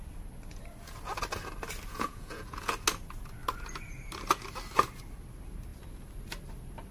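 Plastic juicer base gears and small gear couplings handled on a hard surface: a run of light clicks and taps with some rustling, starting about a second in and dying away after about five seconds.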